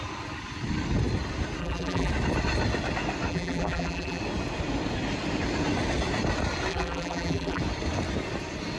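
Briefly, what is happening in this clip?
Freight train of covered hopper wagons behind a Class 66 diesel locomotive rolling past at speed: a steady rumble with repeated clatter and knocks of wagon wheels over the rail joints.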